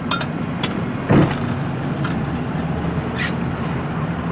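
Boat engine idling steadily, a low even hum, with a few scattered short clicks and a soft thump about a second in.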